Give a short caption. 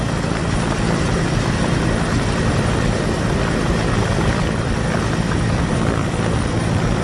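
Helicopter rotor and turbine engines running steadily at a hover. The sound is loud and close, heard from a camera at the open cabin door.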